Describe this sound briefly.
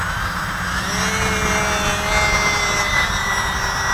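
Small brushless electric motor and propeller of an E-flite UMX Pitts RC biplane whining in flight.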